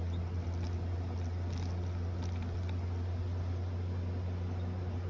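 Replica WW2 jeep's Ford four-cylinder engine running steadily on the move: a loud, unbroken low drone. Wind noise on the microphone rides over it, from the open vehicle.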